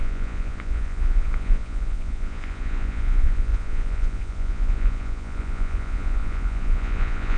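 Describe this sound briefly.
Wind buffeting a helmet-mounted GoPro's microphone while riding a road bike, a steady low rumble with rushing hiss from the ride.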